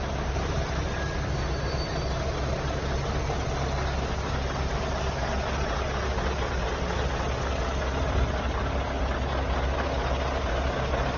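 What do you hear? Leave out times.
Scania R144 460's 14-litre V8 diesel engine idling steadily.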